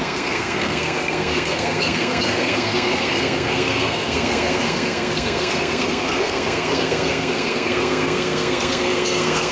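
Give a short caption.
Swimming pool water trickling steadily into its grated overflow gutter, with a faint steady hum under it.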